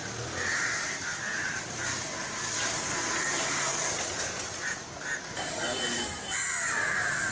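Outdoor ambience of distant voices and bird calls, loudest about six and a half seconds in.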